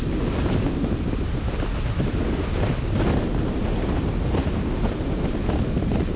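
Wind buffeting the microphone with a steady low rumble over the wash of open sea water, with brief splashes every second or two.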